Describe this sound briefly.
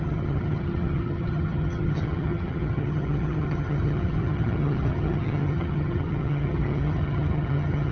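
Canal tour boat's engine running steadily, a low even rumble heard from on board.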